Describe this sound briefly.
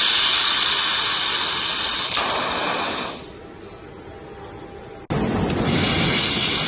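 Handheld fiber laser cutting head hissing as its gas jet blows through the cut in thin stainless steel sheet.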